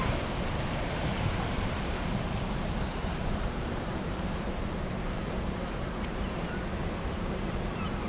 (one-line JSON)
{"title": "East Lighthouse, Battery Parade, Whitby, UK - east pier ... outgoing tide ...", "date": "2019-03-08 10:10:00", "description": "east pier ... out going tide ... lavalier mics clipped to T bar on fishing landing net pole ... placed over edge of pier ... calls from herring gulls ...", "latitude": "54.49", "longitude": "-0.61", "timezone": "Europe/London"}